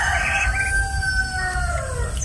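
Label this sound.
rooster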